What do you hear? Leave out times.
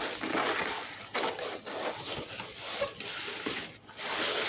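Hands tearing open and unrolling a corrugated cardboard and brown-paper parcel: irregular crinkling and rustling with several short sharp rips.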